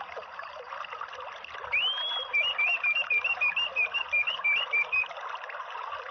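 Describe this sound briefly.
Steady trickling of running water.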